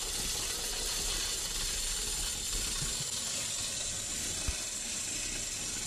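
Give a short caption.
Manual chain hoist being worked by hand.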